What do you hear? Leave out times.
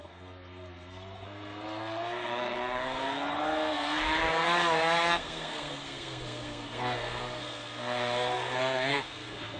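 First-generation Mazda MX-5's four-cylinder engine revving up and falling back again and again as it is driven hard through a slalom, over a hiss of tyres on wet asphalt.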